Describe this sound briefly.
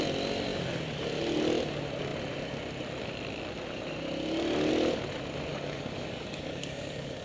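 Dirt bike engine running along at low speed, a steady low note with about five louder surges as the throttle is opened and closed again.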